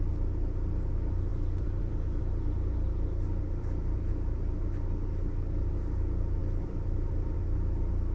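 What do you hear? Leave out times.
Steady low background rumble with a faint, even hum of steady tones above it, unchanging throughout.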